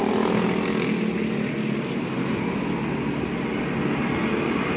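An engine running steadily with an even, low hum.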